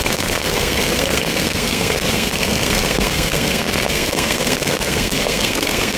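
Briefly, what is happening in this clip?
Steady rain falling on a surface, with many individual drops ticking through the hiss.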